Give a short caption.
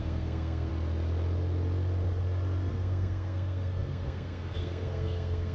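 Riding a motorbike: the engine and road noise of the ride heard from the rider's seat, a steady low drone.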